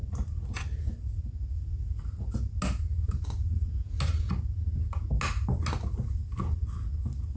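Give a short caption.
Flathead screwdriver working an anti-vibration mount bolt out of a top-handle chainsaw: scattered sharp clicks and taps of metal on the saw.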